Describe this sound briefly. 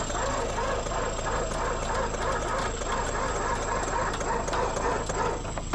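A vehicle engine running steadily.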